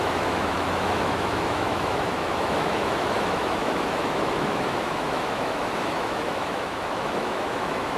Rue de La Muraille, Vions, France - Remoux du Rhône
Sous le pont ferroviaire de Vions, à l'écoute des remous du fleuve autour des piles du pont, belle vue en perspective à cet endroit près d'une règle de mesure du niveau.